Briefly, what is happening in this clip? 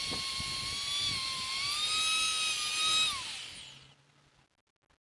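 Dremel rotary tool running with a faint, steady high whine while polishing the inlet manifold.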